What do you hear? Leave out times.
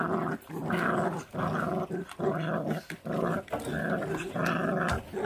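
Feral-dog puppies growling over raw meat in long runs of short, back-to-back growls, one after another: food guarding while they eat.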